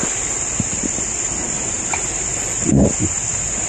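Steady, high-pitched, unbroken chirring of insects, of the cricket kind. A brief voice sound comes in about three seconds in.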